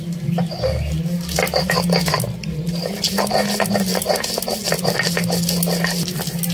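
Stone roller (nora) rocked and rubbed over a flat grinding stone (shil), crushing fried cabbage into a paste: scraping with many irregular clicks and knocks of stone on stone, busier from about a second in.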